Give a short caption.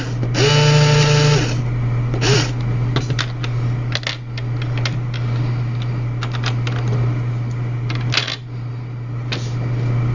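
A small LEGO electric motor drives a worm gear and a large wheel that pushes a chain of plastic links, running with a steady hum and constant light plastic clicking.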